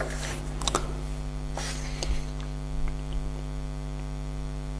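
Pages of a paperback comic book being turned by hand: several short paper rustles and flicks in the first three seconds, over a steady electrical hum.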